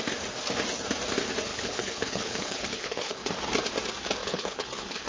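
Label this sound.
coin counter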